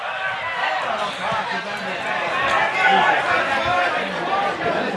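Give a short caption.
Several voices talking and calling out over one another: chatter from the spectators and players at a small football ground.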